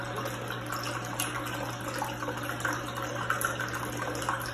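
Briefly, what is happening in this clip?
Small tabletop cascading rock fountain: water trickling and splashing down its tiers over the steady low hum of its electric pump.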